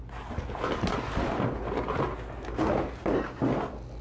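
Long cardboard shipping box being slid and lifted off a wooden tabletop: rustling cardboard scraping on the wood, with a few dull knocks, the loudest almost three seconds in.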